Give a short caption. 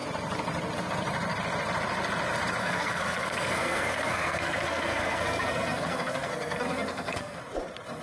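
Tractor engine running and driving a front-mounted wheat reaper cutting standing wheat, with a dense mechanical clatter.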